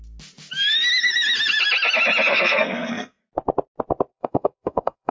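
A horse whinnies once for about two and a half seconds, a wavering call that falls in pitch. A quick galloping run of hoofbeats follows.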